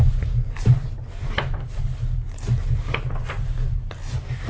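Paper pages of a graphic novel being handled and turned by hand: a few brief rustles and light taps, spaced irregularly, over a low steady hum.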